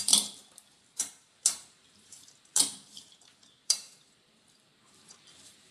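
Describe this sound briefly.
A spoon stirring a salad of boiled peanuts and vegetables in a stainless steel bowl: irregular scrapes and sharp clinks of the spoon against the steel.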